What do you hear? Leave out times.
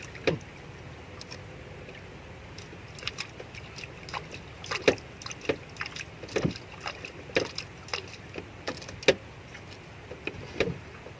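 Water lapping and knocking against the hull of a small wooden outrigger boat at sea: irregular light knocks and small splashes over a steady hiss.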